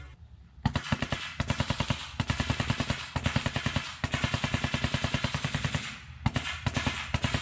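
Full-auto pellet gun firing in rapid bursts of sharp cracks, many shots a second. It starts about half a second in, and the bursts are separated by short pauses, with one longer run in the middle.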